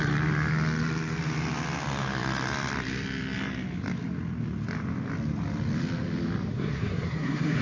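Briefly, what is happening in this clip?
Several racing ATV (quad) engines revving and running hard, their pitch rising and falling as they accelerate and shift.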